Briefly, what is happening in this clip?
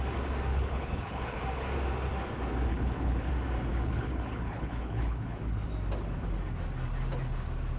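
Automated side-loader garbage truck's engine running as the truck drives between stops.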